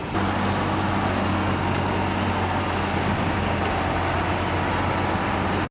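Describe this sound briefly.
Heavy truck engine running while water churns around a floating-bridge bay sliding off its transporter into the river.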